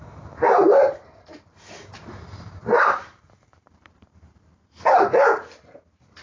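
A dog barking loudly at a cat: one bark about half a second in, another about two seconds later, then a quick double bark near the end.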